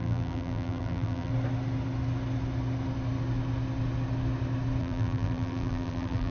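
Steady low hum of running machinery, engine-like, holding one low tone with its overtone and no change in pitch or level.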